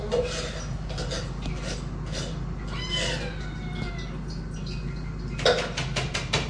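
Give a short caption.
Hungry kittens meowing over and over for food, short high meows that fall in pitch.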